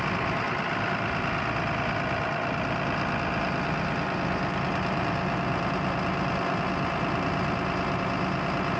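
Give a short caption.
A Mercedes MBE 900 diesel engine in a 2007 rear-engine school bus idling steadily just after a cold start in deep frost, running smooth. It is heard close up at the open rear engine compartment.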